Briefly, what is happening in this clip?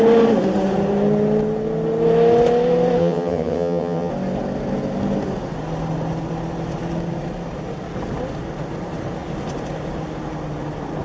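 Car engine accelerating hard through the gears, heard from inside a following car.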